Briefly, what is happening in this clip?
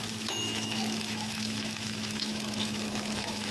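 Two freshly roasted whole chickens sizzling on the rack of a hot countertop electric oven, a steady crackling hiss over a low hum.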